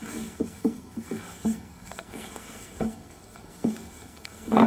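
Grizzly G0602 lathe's 5-inch three-jaw chuck being spun off its threaded spindle nose by hand: a string of short, light clunks of metal on metal, then a louder clunk near the end as it comes free.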